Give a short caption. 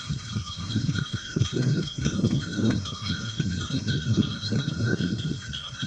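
Wind chimes (furin) ringing in many short, overlapping tinkles in the breeze.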